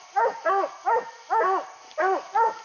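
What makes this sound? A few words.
dog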